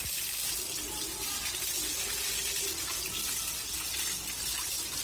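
Water from a garden hose running steadily over a German Shepherd's coat and splashing onto a wet concrete floor.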